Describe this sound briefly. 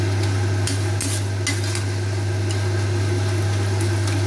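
Flat metal spatula stirring and scraping dried small fish and vegetables around a nonstick wok, with scattered clicks against the pan and a light sizzle as the nearly dry curry fries. A steady low hum runs underneath and is the loudest part.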